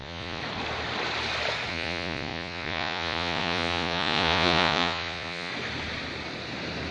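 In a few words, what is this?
ocean waves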